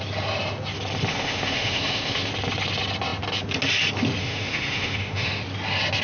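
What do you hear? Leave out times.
Black felt-tip marker scrubbing back and forth on a paper plate, colouring an area in solid: a faint, continuous scratching.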